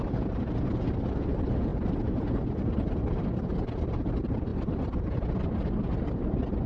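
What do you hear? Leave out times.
Cadillac ATS on new Lexani LXUHP-207 tyres driving at speed: steady tyre and road noise with wind rushing over the outside-mounted camera's microphone.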